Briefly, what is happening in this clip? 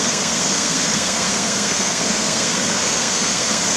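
A river pouring over a series of low stepped waterfalls: a steady, loud rush of water.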